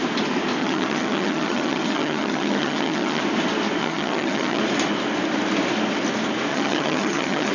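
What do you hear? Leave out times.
A K'nex robot arm's plastic gears and chains running through a joint-by-joint test program: a steady mechanical rattle with a few sharp clicks.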